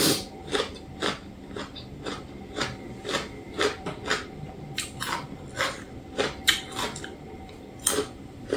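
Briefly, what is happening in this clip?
A meal of som tam (green papaya salad) being eaten: a spoon and fork clink and scrape on a plate again and again at an uneven pace, with chewing between mouthfuls.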